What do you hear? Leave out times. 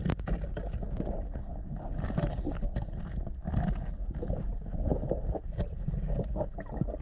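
Muffled underwater rushing and gurgling of water picked up by a diver's action camera in its waterproof housing, with scattered knocks and scrapes.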